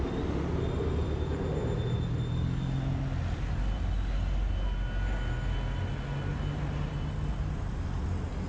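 Busy city street traffic: cars and minibuses driving past through an intersection, a steady rumble of engines and tyres.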